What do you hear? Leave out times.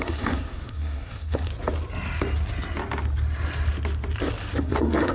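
Plastic airbox of a Linhai 300 ATV being worked loose and lifted out of the frame.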